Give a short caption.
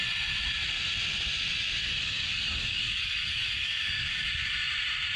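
Zipline trolley pulley rolling along the steel cable, a steady high whirring whose tones slowly fall in pitch.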